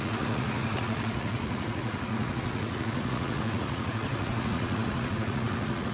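A steady low hum, even throughout, with faint light ticks here and there.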